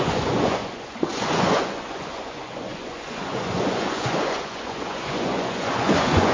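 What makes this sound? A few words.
ocean waves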